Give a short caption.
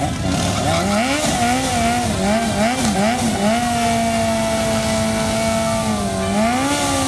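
Sport motorcycle engine revving hard while it spins its rear tyre in a burnout.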